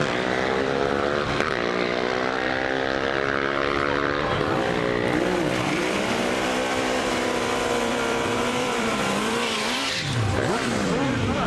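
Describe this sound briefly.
Sportbike engine revved up and held at high revs while the rear tyre spins in a burnout.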